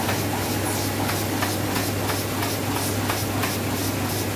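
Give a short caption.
Ryobi four-colour offset printing press running steadily, a constant machine hum with a fast, even clatter.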